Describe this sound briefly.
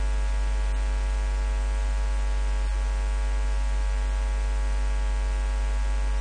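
Steady electrical mains hum: a low hum with a ladder of higher overtones above it, the level unchanging, with no speech heard over it.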